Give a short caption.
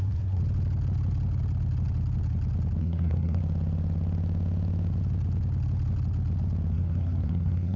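Harley-Davidson Softail's 124-cubic-inch S&S Evo V-twin engine running loud.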